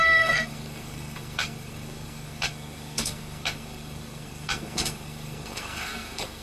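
A group of recorders holds a final note together and cuts off about half a second in. After that a click track ticks about once a second, with a few extra light clicks, over a low steady hum.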